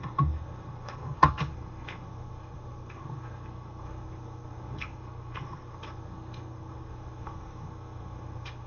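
Metal spoon clinking and scraping against a stainless-steel pot and bowl as stew is ladled out, with a sharper clink about a second in and scattered light ticks after.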